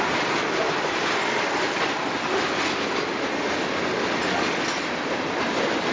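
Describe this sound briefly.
Freight cars of a CSX mixed freight train rolling past over a grade crossing: steady rumble and clatter of wheels on rail.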